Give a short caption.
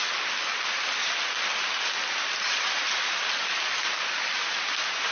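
Steady rain falling, an even hiss with a few scattered louder drop hits.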